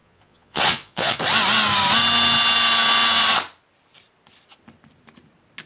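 Power drill with a 3/16-inch bit boring a bolt hole through high-temperature gasket material into a wooden backing block. It is blipped twice, then spins up with a briefly rising whine and runs steadily for about two seconds before stopping sharply. Faint clicks and rustles follow.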